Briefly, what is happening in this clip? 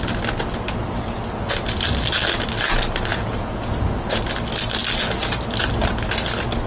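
Plastic wrapping on sealed trading-card packaging being torn and crinkled open by hand, in scattered sharp crackles and short rustling tears that come and go.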